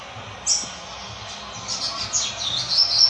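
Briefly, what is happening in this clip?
A young double-collared seedeater (coleiro) singing in its cage.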